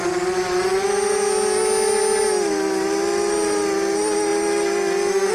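FPV quadcopter's electric motors and propellers whining, the pitch drifting down and up as the throttle changes, with a dip about two and a half seconds in and a rise near the end. Heard close from the drone's onboard camera.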